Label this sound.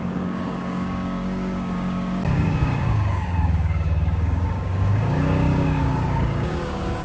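UTV engine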